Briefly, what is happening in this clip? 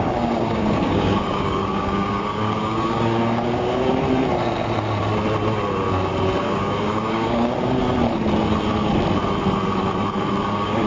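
Yamaha 100J two-stroke kart engine heard on board at racing speed.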